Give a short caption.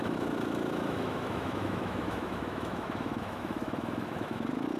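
Kawasaki D-Tracker 150 SE's single-cylinder four-stroke engine under way, heard from the rider's seat. Its pitch rises under throttle and drops back at each gear change, again and again.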